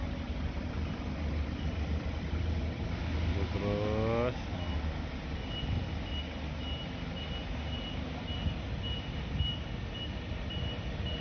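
Nissan forklift engine running steadily while reversing, with a short rising whine about three and a half seconds in. From about halfway, the reversing alarm beeps in a high tone about twice a second.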